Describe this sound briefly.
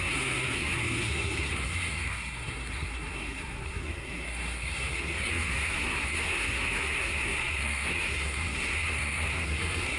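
Sport motorcycle engine being ridden through tight bends, its revs falling and rising again several times as the rider backs off and accelerates between corners, over a steady rush of wind.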